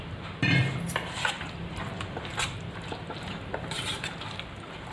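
A metal spoon clinking and scraping against a stainless steel container while wet, buttermilk-soaked poha is stirred, with a few scattered sharp knocks.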